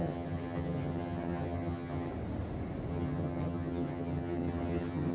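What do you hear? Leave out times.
Moskva-2020 metro train running, heard from inside the passenger car: a steady, loud rumble of wheels on rails.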